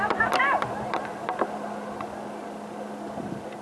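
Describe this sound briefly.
Scattered distant shouts from players and spectators at a soccer match.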